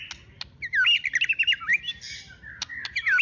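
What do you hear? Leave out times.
White-rumped shama (murai batu) singing in full, vigorous 'gacor' form.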